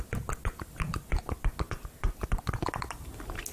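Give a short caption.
Close-miked wet ASMR mouth sounds.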